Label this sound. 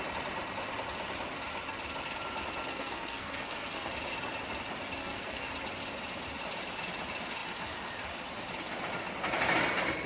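amusement ride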